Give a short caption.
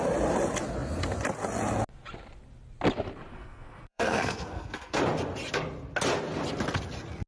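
Skateboard wheels rolling on hard ground, with sharp cracks from the board's tail popping and the board landing, heard across several short clips. In one clip the board rolls down a steel playground slide.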